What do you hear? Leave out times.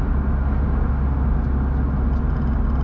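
BMW roadster driving along, its engine running steadily under a constant rush of wind and road noise.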